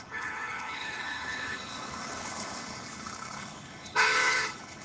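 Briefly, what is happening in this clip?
Road traffic passing close by.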